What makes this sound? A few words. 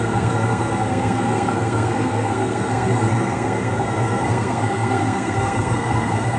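machine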